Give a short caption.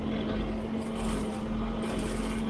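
Huddig 960C6 backhoe loader running steadily under load while its boom-mounted hydraulic brush cutter spins with a constant drone, chopping through roadside brush and saplings with irregular snapping and rustling.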